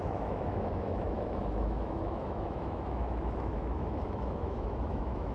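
Steady city traffic noise: the mixed hum of cars driving across a wide paved square.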